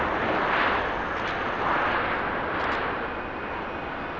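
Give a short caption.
Airbus A350-900's Rolls-Royce Trent XWB jet engines on the landing rollout just after touchdown.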